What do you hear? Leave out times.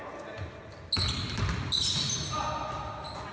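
Basketball game on a hardwood gym floor: the ball bouncing and thudding again and again, short high sneaker squeaks, and players calling out to each other, all echoing in a large gym.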